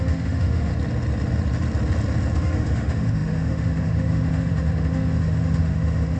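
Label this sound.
car engine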